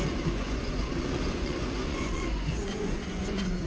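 Doosan 4.5-ton forklift engine running steadily as the forklift drives, heard from inside the cab.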